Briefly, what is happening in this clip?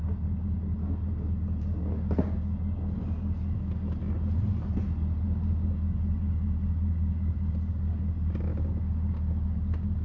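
Bass boat's outboard motor running at idle speed, a steady low rumble.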